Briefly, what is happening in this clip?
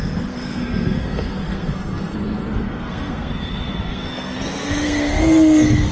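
Multiplex AcroMaster Pro electric RC plane flying overhead: the whine of its motor and propeller drifts in pitch.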